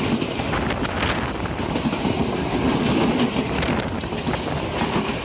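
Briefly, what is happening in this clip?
Sri Lanka Railways Class M9 (Alstom Prima) diesel locomotive passing close by.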